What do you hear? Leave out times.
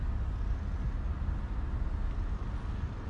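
Steady low rumble of running engines.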